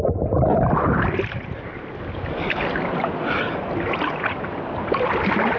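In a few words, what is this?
water splashing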